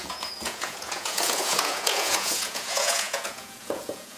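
Cardboard box and plastic packaging being handled and opened: crinkly rustling and scraping, with a few sharp clicks near the end.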